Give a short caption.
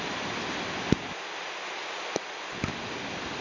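Whitewater rapids of a mountain river pouring over boulders: a steady, even rush of water. A few sharp knocks stand out over it.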